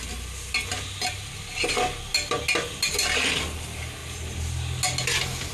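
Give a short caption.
A steel spoon stirring and scraping potatoes and onion-tomato masala as they fry in an aluminium pressure cooker, with repeated clinks and scrapes against the pot over a steady sizzle.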